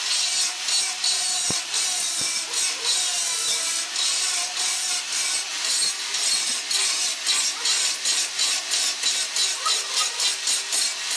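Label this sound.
angle grinder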